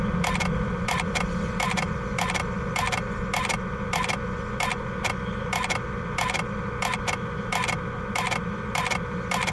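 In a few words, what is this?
rocket launch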